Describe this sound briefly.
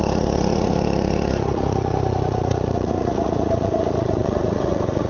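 Monster Moto 105 mini bike's small single-cylinder four-stroke engine running steadily at high revs.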